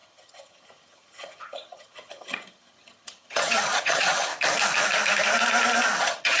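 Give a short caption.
Electric blade coffee grinder pulse-grinding eggshells to powder.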